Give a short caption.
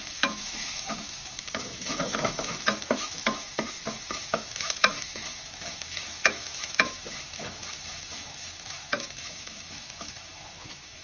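Chopped garlic sizzling gently in hot oil in a wok, with a wooden spatula clicking and scraping against the pan as it is stirred.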